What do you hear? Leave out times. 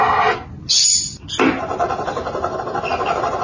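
Metal spoon scraping and sliding across a wooden tabletop in long rubbing runs.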